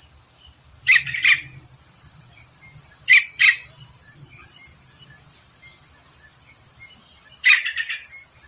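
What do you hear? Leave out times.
Juvenile yellow-vented bulbul calls.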